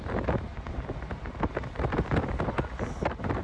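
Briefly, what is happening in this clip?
Wind gusting against the phone's microphone from a moving car, over a steady rush of road noise.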